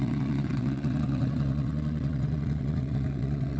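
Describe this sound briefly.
3.5-litre Buick (Rover) V8 of a RAM AC Cobra replica idling steadily through its side exhaust pipes.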